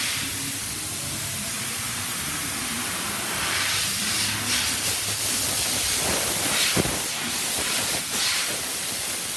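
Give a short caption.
A steady hiss, strongest in the high range, with a faint low hum beneath it.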